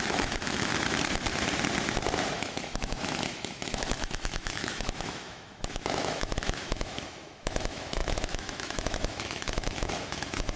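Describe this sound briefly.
Reenactment gunfire with blank rounds: machine-gun bursts and rifle shots in rapid, overlapping volleys, broken by a few short lulls.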